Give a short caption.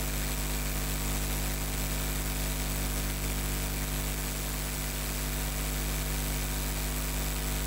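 Steady electrical mains hum with hiss: background noise of the recording, with no other sound.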